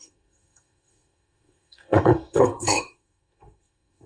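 A fork clicks lightly against a ceramic mixing bowl, then about two seconds in come three loud, sharp clattering knocks of crockery and kitchen utensils being handled at the stove.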